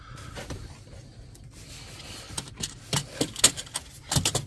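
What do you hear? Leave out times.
Hand tools clicking and knocking against metal in a van's engine bay while the bolts of the auxiliary water pump housing are tightened, over a steady low hum.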